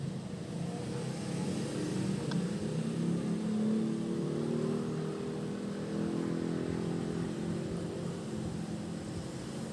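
A motor or engine running steadily, its low hum drifting up and down a little in pitch.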